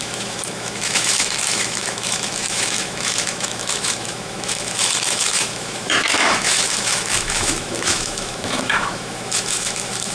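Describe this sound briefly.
Scattered rustling and light handling noises from hands and objects on a workbench: short, irregular scuffs and crinkles with gaps between them.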